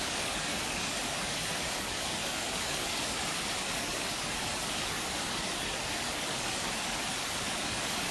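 Flash-flood water rushing and churning down a street in a fast torrent, a steady wash of water noise.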